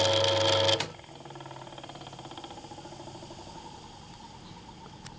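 Three-phase induction motor running on single-phase mains through a run capacitor, turning in reverse with a loud steady hum and whine. About a second and a half in the hum cuts off sharply as the power goes off, and the motor winds down with a faint, slowly falling whir. A couple of faint clicks come near the end.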